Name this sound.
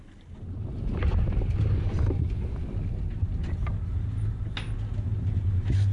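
boat engine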